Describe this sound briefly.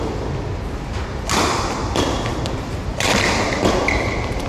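Badminton rackets striking the shuttlecock in a fast doubles rally.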